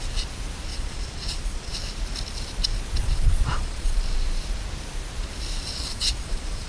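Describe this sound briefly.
Gloved hands rubbing and turning a rusty metal find, with short dry scratching and scraping sounds as soil and rust are rubbed off, several times over.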